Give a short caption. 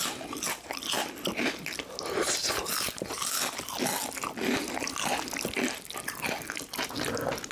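Close-miked mouth sounds of someone crunching and chewing Hot Cheetos: many sharp, irregular crunches, one after another, with chewing between them.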